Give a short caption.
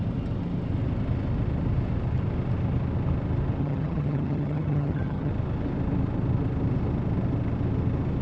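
Freight train hopper cars rolling past, a steady rumble of steel wheels on the rails.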